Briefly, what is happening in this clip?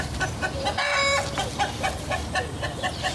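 Hen cackling.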